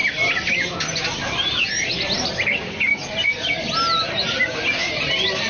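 Caged green leafbirds (cucak ijo) singing: a busy, overlapping run of quick whistled chirps and slurred notes that rise and fall, from several birds at once.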